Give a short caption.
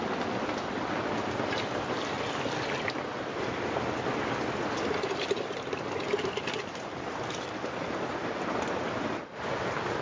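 Steady rain falling on leaves and ground: a continuous hiss with scattered drip ticks.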